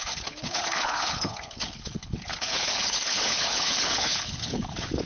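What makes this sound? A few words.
broken glass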